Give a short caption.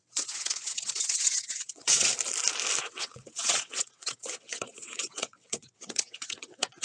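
Foil wrappers of 2018 Bowman's Best baseball card packs being torn open and crinkled, one pack after another, in repeated bursts of tearing with short pauses between them.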